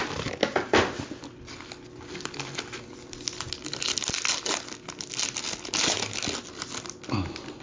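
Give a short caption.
Foil trading-card pack wrappers crinkling and tearing as packs are ripped open, with packs and cards shuffled and handled in between: irregular rustling and ripping.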